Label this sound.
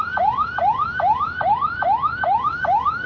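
ambulance siren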